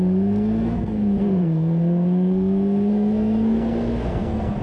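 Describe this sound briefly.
Caterham 310S's 1.6-litre four-cylinder engine under full-throttle acceleration from a standing start, heard from the open cockpit.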